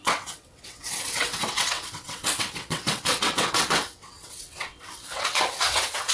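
Paper flour bag crinkling and rustling as it is handled and flour is tipped out of it into a wire-mesh sieve, a rapid run of crackles with a short lull about four seconds in.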